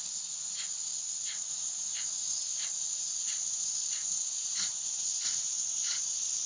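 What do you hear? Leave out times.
Steady high-pitched drone of cicadas.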